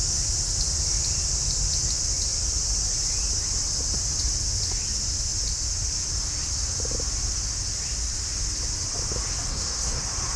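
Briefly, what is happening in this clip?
Insects buzzing in a steady, unbroken high-pitched chorus, with a low rumble underneath.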